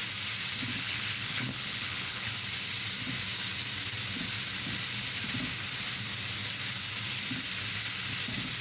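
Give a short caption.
Broccoli, cauliflower and carrots frying in hot oil in a pan with a steady sizzle.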